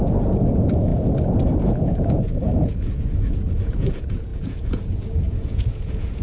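Travel along a dry, leaf-covered dirt trail: irregular crunching and knocking steps, under a heavy rumble of wind or handling noise on the microphone that drops away abruptly about two and a half seconds in.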